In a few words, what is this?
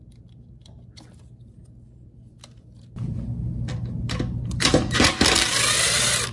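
cordless drill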